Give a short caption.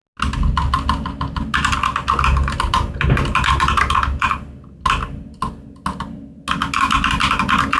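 Computer keyboard typing: quick runs of keystrokes in several bursts.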